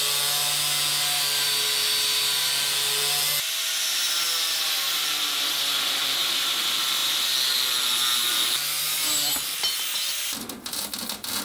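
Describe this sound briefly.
A few metallic clicks and knocks.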